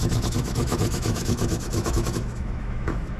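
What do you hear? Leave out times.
A cut-down pencil rubbing and scratching along the edge of a car badge through paper transfer tape, marking its outline.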